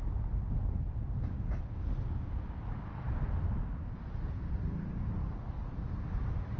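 Wind buffeting the microphone of a camera mounted outside a moving car, a steady low rumble mixed with road and traffic noise. The noise swells briefly about two and a half seconds in.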